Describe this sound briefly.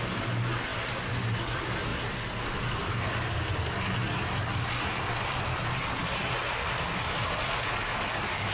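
Model trains running on a model railway layout.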